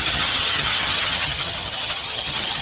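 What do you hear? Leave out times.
HO-scale AFX slot cars (Life-Like stadium trucks) running at 18 volts, their small electric motors whining and the pickups buzzing on the rails.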